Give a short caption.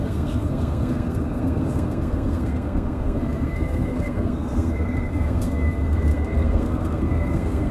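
Tram running along its rails, heard from inside the driver's cab: a steady low rumble.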